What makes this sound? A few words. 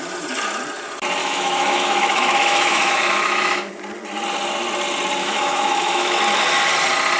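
wood lathe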